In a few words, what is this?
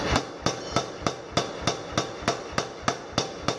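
power hammer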